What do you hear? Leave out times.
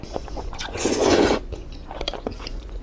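A man eating spicy instant noodles.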